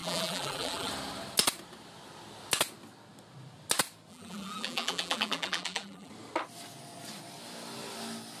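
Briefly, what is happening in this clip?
Pneumatic nail gun firing into plywood.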